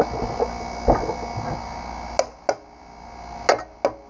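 Hand tool knocking and tapping on the crankcase side cover of a Predator 212 engine to break it loose: scattered sharp metallic clicks, one knock with a dull thump about a second in, the taps coming quicker near the end.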